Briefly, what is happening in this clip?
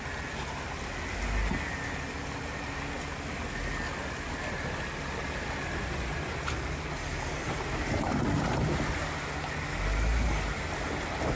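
Jeep Wrangler JKU's V6 engine running at low speed as it crawls over rocks through a shallow creek, with running water and scattered knocks of tyres on stone.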